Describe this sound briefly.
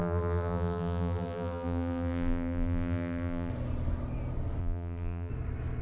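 Engine drone of a low-flying aircraft passing over.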